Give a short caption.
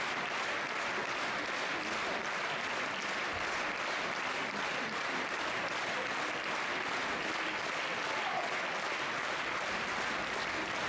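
Large theatre audience applauding steadily, a dense, unbroken clapping that holds at the same loudness throughout.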